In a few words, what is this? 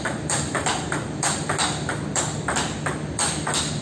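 table tennis ball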